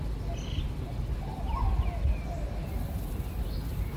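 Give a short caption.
Outdoor ambience: a steady low rumble with faint, scattered bird chirps and calls over it.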